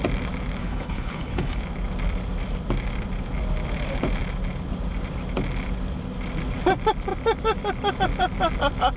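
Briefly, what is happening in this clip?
Steady road and engine noise inside a car driving on a wet road in rain.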